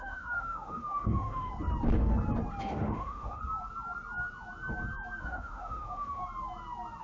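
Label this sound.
siren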